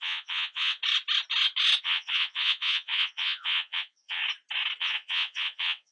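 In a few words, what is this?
bulbul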